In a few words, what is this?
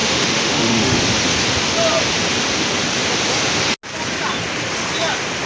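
wind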